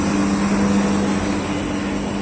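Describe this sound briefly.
VRV air-conditioner outdoor unit running, with a steady hum and the rush of its condenser fan, while the system charges refrigerant automatically.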